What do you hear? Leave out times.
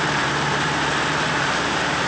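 Kubota M6040 SU tractor's four-cylinder diesel engine running steadily, heard from on board while the tractor drives.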